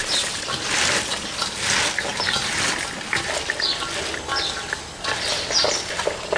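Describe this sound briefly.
Hands tossing and squeezing shredded cabbage and carrot in an enamel basin: repeated crisp rustling and crunching of the wet vegetable shreds.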